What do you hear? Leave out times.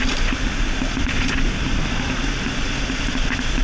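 Wind buffeting the microphone and shallow surf washing over wet sand, with scattered light knocks and clicks.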